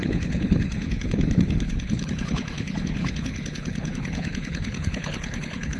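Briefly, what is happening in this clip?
A steady, low engine drone.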